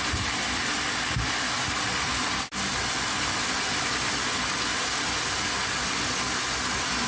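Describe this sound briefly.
King oyster mushrooms and vegetables sizzling steadily in a hot pan.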